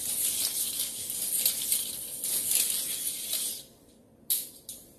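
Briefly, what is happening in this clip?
A small toy on a string scraping and rattling across a laminate floor as it is dragged and swung round.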